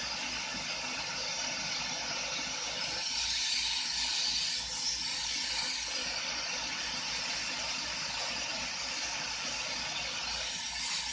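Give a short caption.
Carlisle CC glassblowing bench torch burning with a steady hiss.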